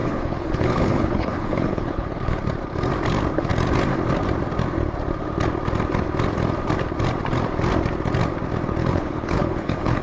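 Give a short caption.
Trailmaster MB200 minibike's small single-cylinder four-stroke engine running steadily under way, with frequent clattering knocks throughout.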